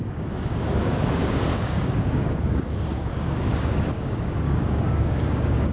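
Rushing, splashing water thrown up by the hull of the high-speed river water bus MV Green Line-2 as it ploughs through choppy water, with wind buffeting the microphone as a steady low rumble.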